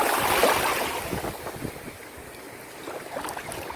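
Wind buffeting the microphone over open sea water. A loud rushing gust fades over the first second or two, then low gusty rumbling carries on at a lower level.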